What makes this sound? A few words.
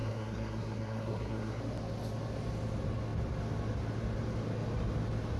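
puppy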